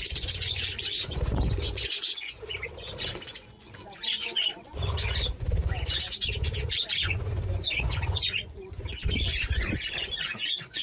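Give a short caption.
A flock of budgerigars chirping and chattering continuously. Several flurries of close wingbeats come through as birds take off and fly past.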